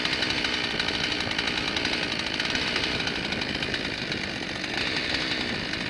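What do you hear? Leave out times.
Two-stroke engine of a Lazer gas-powered ice auger running as it drills a hole through the lake ice.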